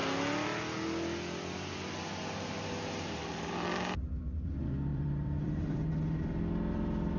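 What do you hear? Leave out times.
Twin-turbocharged Ford Coyote 5.0 V8 of a 2019 Mustang GT at the drag-strip starting line, revving up and down and held at steady revs that step up and down.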